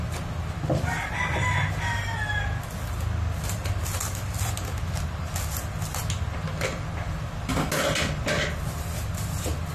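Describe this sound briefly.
Plastic cling film rustling and crinkling as it is pulled over a glass bowl and cut from the roll with scissors.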